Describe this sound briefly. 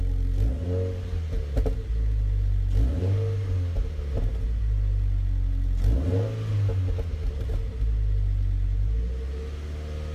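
Toyota 86's FA20 2.0-litre flat-four with a BLITZ Nur-Spec C-Ti exhaust, heard from inside the cabin, idling and being blipped in neutral.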